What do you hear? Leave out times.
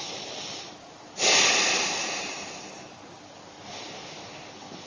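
Slow, deep breathing as part of a relaxation exercise.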